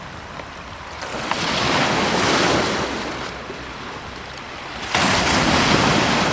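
Sea surf washing onto the beach: one wave swells up and dies back about one and a half seconds in, and a second breaks suddenly about four and a half seconds in and keeps rushing.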